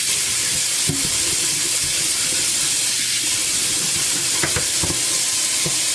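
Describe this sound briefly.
Kitchen tap running onto a bamboo cutting board being rinsed in a stainless steel sink.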